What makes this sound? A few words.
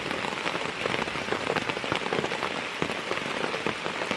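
rain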